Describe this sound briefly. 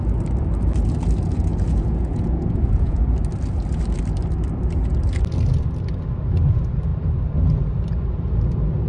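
Car cabin noise while driving: a loud, steady low road rumble.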